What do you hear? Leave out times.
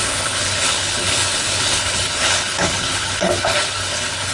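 Sliced vegetables and meat sizzling as they fry in a stainless steel pot, while a wooden spoon stirs them and knocks against the pot in frequent sharp clicks.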